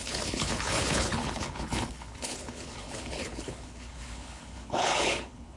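Thin nylon pump sack rustling and crinkling faintly as it is spread open to fill with air, then one short breathy hiss about four and a half seconds in.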